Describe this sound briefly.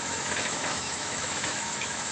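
Homemade cylinder-honing machine running, its abrasive honing stones working inside an engine block's cylinder bore while the head is stroked up and down by a hand lever. It makes a steady mechanical running noise with a low hum, broken by irregular light clicks and knocks.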